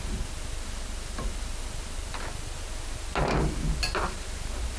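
A few scattered clicks and knocks of hand tools on a metal driveshaft, the loudest a short scrape-and-clack about three and a half seconds in, over a steady low background rumble.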